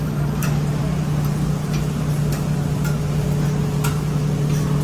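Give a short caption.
A steady low machine hum.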